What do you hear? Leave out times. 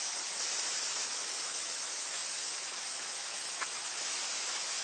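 Steady, even outdoor hiss like running water or rain.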